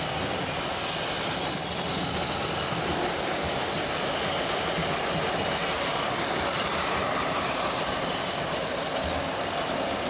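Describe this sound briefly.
Hornby OO gauge model trains running on their track.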